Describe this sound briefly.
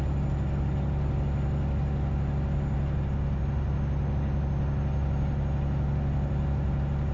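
Diesel engine of a Freightliner Classic XL semi-truck, a Detroit Diesel 12.7, heard from inside the cab as a steady low drone that holds even throughout.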